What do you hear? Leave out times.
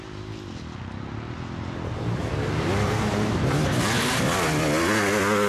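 Sidecarcross outfits' motorcycle engines racing, revving up and falling back again and again as they change gear.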